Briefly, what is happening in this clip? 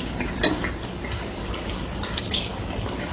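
Spinach and urad dal vadas deep-frying in hot oil in a kadai: a faint steady sizzle with scattered small crackles and pops.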